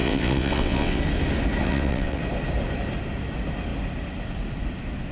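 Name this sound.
freight train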